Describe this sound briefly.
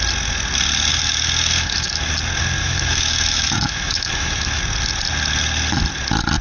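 Tracked BVP infantry fighting vehicle driving off-road: its diesel engine runs loudly, the note rising and falling several times with speed. A dense clatter of tracks and shaking hull is heard over it.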